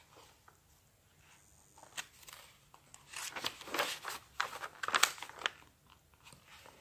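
Pages of a picture book being turned by hand: papery rustling and crinkling for a few seconds, starting about three seconds in.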